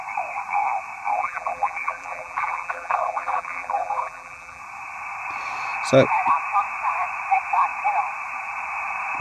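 Single-sideband amateur voice transmissions from the QO-100 satellite's narrowband transponder, demodulated by an RTL-SDR and heard as thin, narrow-band radio speech over a steady hiss. Midway the voices give way to hiss for a moment, then more radio speech comes back in.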